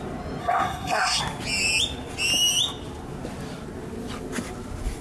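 Dog behind a fence barking twice, then giving three short, high-pitched whines that rise at the end.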